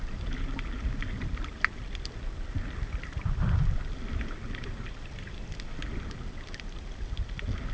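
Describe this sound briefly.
Muffled underwater water noise heard from a submerged camera: a low rumbling wash with scattered sharp clicks and a few dull thumps.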